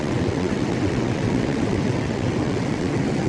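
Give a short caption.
Fast-flowing mountain river and waterfall rushing steadily: a constant, even wash of white water over rocks.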